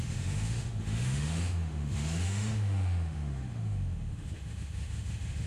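Datsun L16 inline four-cylinder engine running, revving up about a second in and settling back to a steady idle about four seconds in.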